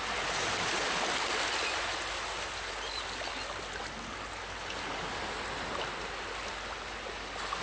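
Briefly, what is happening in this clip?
Waves washing in at the water's edge.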